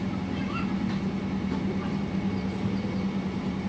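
A steady low hum over a hiss of background noise, with a few faint light ticks.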